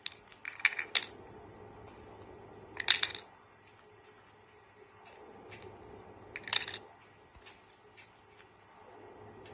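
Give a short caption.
Hard plastic stacking rings clacking against a clear acrylic peg board as a little corella picks them up and drops them onto the pegs.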